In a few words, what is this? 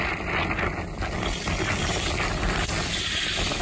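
SUV engine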